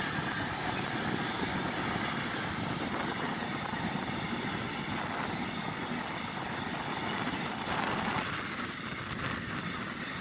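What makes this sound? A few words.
freight train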